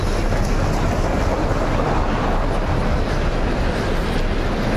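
Steady, loud city street ambience with a low rumble.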